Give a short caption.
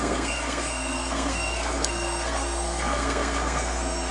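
Lulzbot TAZ 3 3D printer printing: its stepper motors whine in short high tones that start, stop and change pitch as the print head and bed move back and forth, over a steady low hum.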